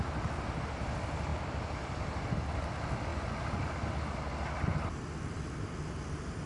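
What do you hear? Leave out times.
Heavy diesel vehicle engine running steadily.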